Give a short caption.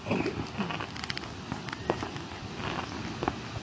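Fireworks going off: scattered sharp pops and crackles at irregular intervals.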